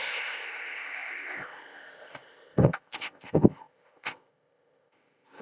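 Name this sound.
table saw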